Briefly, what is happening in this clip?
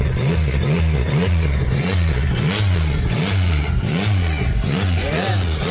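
Yamaha MT-09's inline three-cylinder engine on its stock exhaust. It idles.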